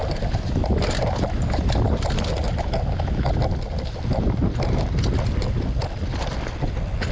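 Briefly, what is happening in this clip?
Mountain bike ridden fast down a steep, rooty and rocky trail: a steady rush of tyres on dirt with frequent rattling and clattering as the bike hits roots and rocks, and wind buffeting the camera microphone.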